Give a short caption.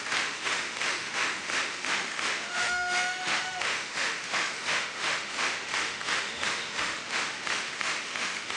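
Concert audience applauding.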